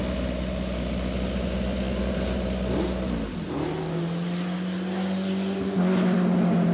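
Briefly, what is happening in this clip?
Maserati Tipo 61 'Birdcage' four-cylinder racing engine idling steadily.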